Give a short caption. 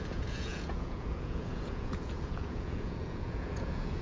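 City road traffic heard from a moving bicycle, under a steady low rumble of wind and road noise.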